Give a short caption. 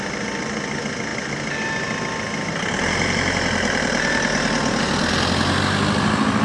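Street traffic with a city bus coming closer and going past.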